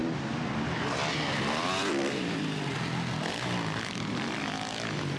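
Motocross bikes racing on a dirt track, their engines revving up and down as the riders work the throttle.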